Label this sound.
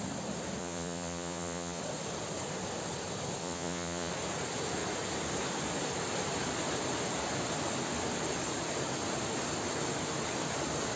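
rushing water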